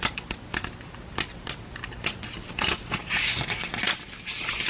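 A deck of tarot cards being handled: scattered light clicks and snaps of the card stock, with short stretches of cards sliding and rustling about three seconds in and again near the end.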